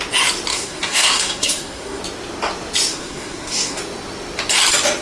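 Servo motors of a TETRIX robot arm moving in short, faint bursts, about six in all, each a fraction of a second long, over a faint steady hum.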